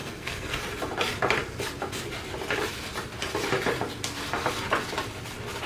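Blue cardstock being folded and pressed by hand along its scored diagonal creases: soft rustling with scattered small crackles and taps of the stiff paper.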